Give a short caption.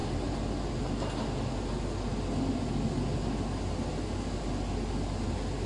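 Stainless-steel chili pepper dry-cleaning machine and processing line running.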